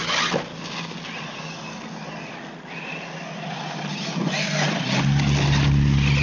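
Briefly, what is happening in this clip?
Arrma Talion 6S RC truck running hard over rough dirt, its brushless motor whining up and down as the tyres scrabble.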